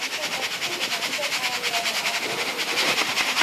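Plastic sieve being shaken rapidly back and forth, ground maize rustling and sifting through the mesh onto a steel plate in a fast, even rhythm.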